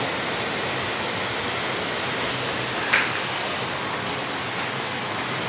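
Steady background hiss with no clear source, and one brief short sound about three seconds in.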